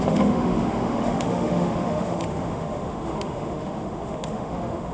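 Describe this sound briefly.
Vehicle running through city traffic, its engine and road noise easing off.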